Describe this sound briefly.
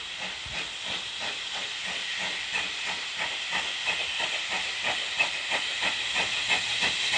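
GWR Large Prairie 2-6-2 tank steam locomotive pulling away with a train, its exhaust chuffing in an even beat over a steady hiss of steam, growing steadily louder as it approaches.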